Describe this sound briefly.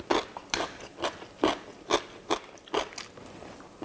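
Close-miked chewing and mouth sounds of people eating pumpkin-leaf wraps with rice and grilled fish.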